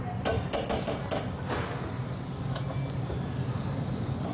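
A metal spoon taps on the rim of a stainless-steel skillet: five quick, ringing clicks about a second in, as butter is knocked off into the pan. A faint steady hiss follows.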